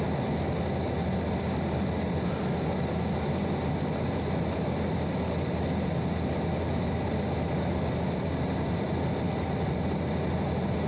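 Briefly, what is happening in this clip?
Steady cabin noise inside an Embraer 190 airliner in flight: the hum of its GE CF34-10E turbofans and the rush of air over the fuselage, with a few high whining tones held steady throughout.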